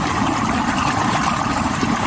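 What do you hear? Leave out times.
Stream water rushing over rocks in a steady, even rush with no breaks.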